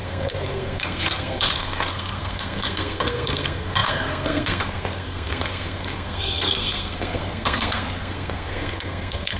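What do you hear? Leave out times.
Computer keyboard typing: irregular key clicks in short runs, over a steady low hum.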